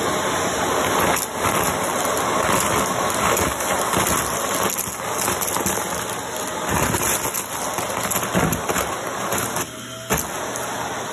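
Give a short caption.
Vacuum cleaner running with a Shark crevice tool on a metal wand, sucking confetti, sequins and fluff off carpet, with the pieces clicking and rattling as they go up the wand.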